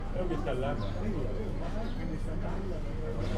Pjazza Indipendenza, Victoria, Malta - street cafe ambience
street cafe, Pjazza Indipendenza, Victoria, Malta, people talking, a truck collects glass for recycling, quite rare in Malta. But this is Gozo.
(SD702, DPA4060)
4 April, ~16:00